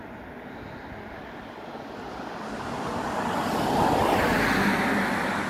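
Road traffic: a passing vehicle's tyre and engine noise, swelling up from about two seconds in and loudest around four to five seconds, then easing a little.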